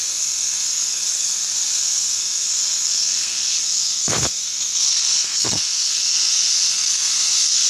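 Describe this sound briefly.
Laser cutting machine cutting steel sheet.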